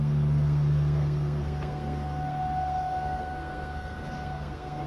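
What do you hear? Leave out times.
Ambient drone from the projection-mapping show's soundtrack over loudspeakers.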